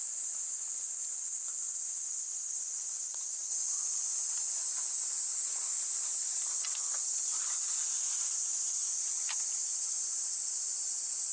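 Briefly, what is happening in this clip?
Summer insects, most likely cicadas, in a steady high-pitched chorus.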